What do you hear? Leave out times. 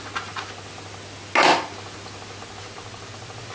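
Tabletop craft handling.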